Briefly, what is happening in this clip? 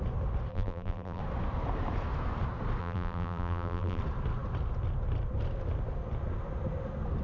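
Wind rushing over the microphone and road noise while riding a bicycle through city streets.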